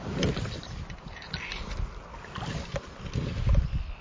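Water sloshing and splashing close to the microphone, with wind gusting on it in irregular low rumbles, the strongest near the start and again near the end.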